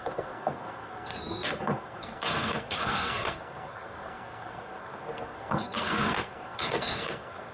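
A cordless drill/driver with a T25 Torx bit runs in four short bursts of about half a second each, backing out bolts on the scroll saw, with a few small metal clicks between the bursts.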